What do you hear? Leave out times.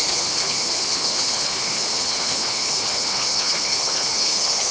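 Steady chorus of insects chirring, several high-pitched layers overlapping.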